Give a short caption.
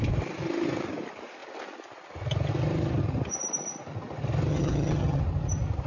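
Rusi Yuri 110 Wave-style motorcycle's 110 cc single-cylinder four-stroke engine running under way, heard from the rider's seat.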